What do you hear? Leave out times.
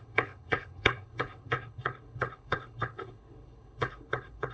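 A kitchen knife cutting vegetables on a wooden cutting board.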